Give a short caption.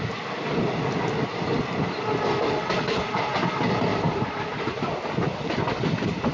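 Train running along the track, its wheels clattering steadily over the rails.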